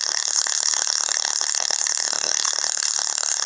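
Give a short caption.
Small tabletop Tesla coil running, its discharge from the metal sphere top making a steady, fast-pulsing buzz with a strong high hiss.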